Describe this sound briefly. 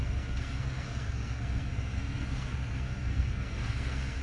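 A dive boat's engine running steadily while under way, with wind and water rushing past.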